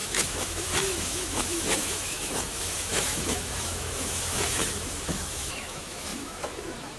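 Hand sickles cutting through stalks of ripe rice: irregular sharp, crisp snaps, several a few seconds apart, over the rustle of dry straw.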